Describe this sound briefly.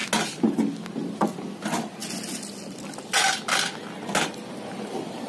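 Steel bowls and utensils clattering as they are handled: a series of sharp metallic clinks and knocks.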